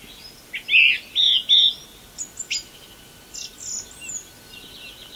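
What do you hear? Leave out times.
Wild songbirds chirping and calling.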